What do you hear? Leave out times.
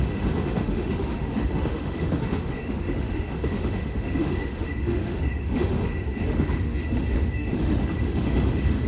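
Freight train cars rolling past: a heavy, steady rumble with the wheels clicking over the rail joints. A steady high tone runs over it throughout.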